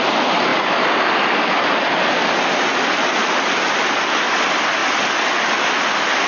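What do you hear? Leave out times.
Fast-flowing mountain river rushing over rocks close by, a steady loud rush of water, swollen with high water.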